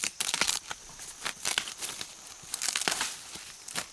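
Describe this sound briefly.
Thorny bamboo shoots being snapped off by hand: a run of sharp cracks and crunches as the shoots break and their husks tear, with dry bamboo leaves rustling.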